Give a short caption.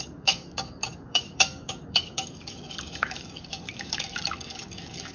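Thick chocolate batter being stirred and scraped in a non-stick pot with a spoon and spatula.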